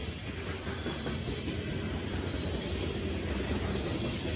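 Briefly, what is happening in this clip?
Freight train of covered hopper cars rolling past: a loud, steady rumble of steel wheels on the rails.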